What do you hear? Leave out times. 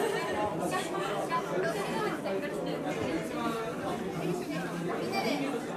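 Chatter of many overlapping voices: a group of girls talking at once, with no single voice standing out.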